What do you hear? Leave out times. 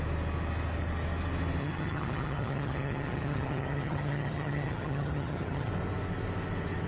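Semi truck's diesel engine running steadily with road noise while driving in traffic, heard from inside the cab as a loud, low drone.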